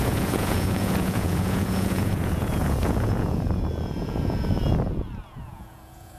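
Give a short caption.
Quadcopter drone's propellers and motors humming steadily in flight, recorded on the drone itself.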